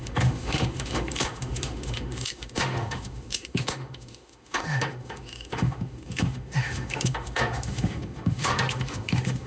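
Irregular clicks, knocks and rattles of hands working a flexible water supply line and its fitting loose at an angle-stop shutoff valve, over a steady low hum.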